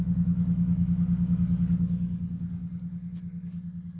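2002 Chrysler Concorde V6 idling with a fast, even pulsing beat. The idle runs a bit high and inconsistent, which the owner puts down to a major vacuum leak from his earlier disassembly. It gets somewhat quieter about two and a half seconds in.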